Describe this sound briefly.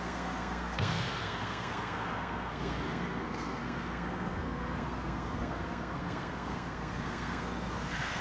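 Ice hockey rink during play: a steady low hum under skates scraping the ice.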